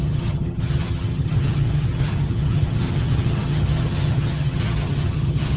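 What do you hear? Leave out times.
Severe-storm wind and heavy rain battering a car, heard from inside: a steady low rumble of wind with surges of rain hiss.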